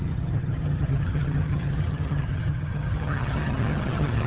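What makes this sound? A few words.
truck engine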